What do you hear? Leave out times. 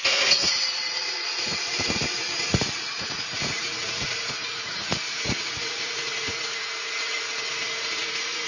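Angle grinder with a thin abrasive cut-off disc cutting through a square steel bar.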